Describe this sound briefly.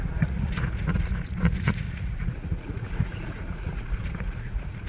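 Snowboard sliding and carving down groomed snow.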